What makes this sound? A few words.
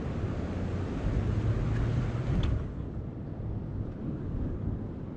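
wind and surf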